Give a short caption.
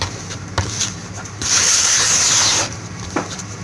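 Spatula stirring and scraping stiff flour-and-butter cookie dough against the sides of a bowl.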